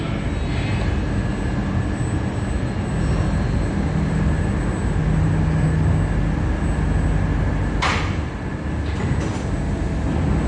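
An MRT train rolling slowly into an underground station behind platform screen doors and coming to a stop, with a steady low rumble. A short, sharp burst of noise sounds about seven and a half seconds in.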